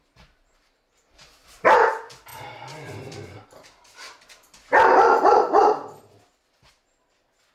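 A dog barking loudly twice, about one and a half and four and a half seconds in, the second call longer and drawn out, with quieter vocalising between them.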